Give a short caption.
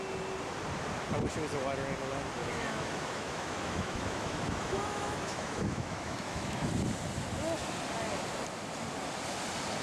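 Surf breaking on a sandy beach, a steady rushing wash of waves, with wind buffeting the microphone.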